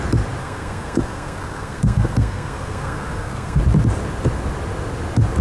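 Computer keyboard keys being pressed: scattered single keystrokes and short runs of a few clicks, with pauses between them.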